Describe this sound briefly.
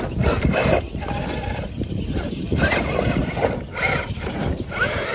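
RC rock crawler's electric motor and drivetrain whining in short rises and falls of pitch as it is throttled up a rock climb. Its tyres scrabble and knock on the stones in irregular clicks.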